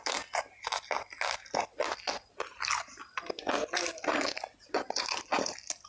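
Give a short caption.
A person chewing and crunching food close to the microphone: many quick, crisp crunches with brief pauses, from a mouthful of raw vegetables with rice and shredded chicken.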